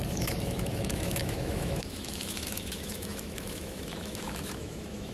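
A steady low rumble with a faint hum, dropping in level about one and a half seconds in, with scattered light crackles of dry leaf litter being handled.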